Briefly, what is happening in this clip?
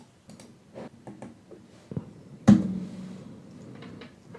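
Computer keyboard typing: irregular keystrokes.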